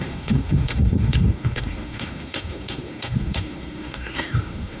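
A hammer driving a tent peg into the ground: about nine sharp strikes in quick succession, roughly three a second, each with a duller thud under the first few.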